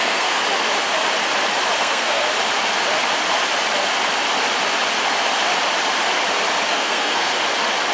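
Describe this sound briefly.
Steady rush of falling water: a small stream splashing down over mossy rocks and dripping from a weeping rock overhang, an even hiss with no pauses.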